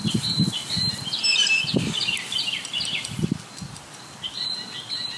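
Small birds chirping repeatedly in the background, with a few dull low thumps, the loudest about two seconds in.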